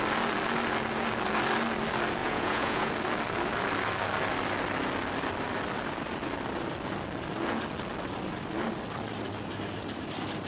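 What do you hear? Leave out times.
Off-road truck driving fast over rough desert dirt.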